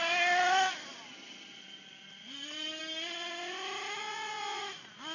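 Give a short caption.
Radio-controlled buggy's motor revving in repeated throttle bursts.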